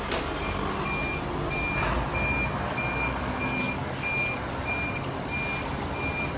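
A truck's reversing alarm beeping steadily, a short high beep a little under twice a second, starting about half a second in, over steady engine and street noise.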